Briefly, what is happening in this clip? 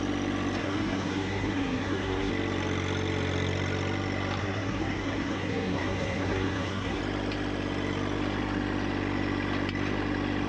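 John Deere 1025R compact tractor's three-cylinder diesel engine running steadily as the front loader works a stump bucket into the soil around a small tree.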